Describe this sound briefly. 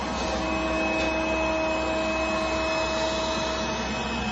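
Robot vacuum cleaner running.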